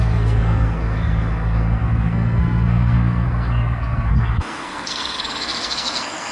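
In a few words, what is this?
birds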